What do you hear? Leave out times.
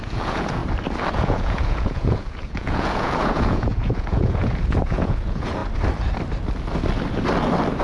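Wind rushing and buffeting the microphone of a camera carried by a downhill skier, with the skis hissing and scraping over snow and swelling louder at several points, as on the turns.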